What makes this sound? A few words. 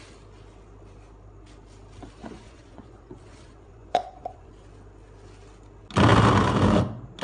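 food chopper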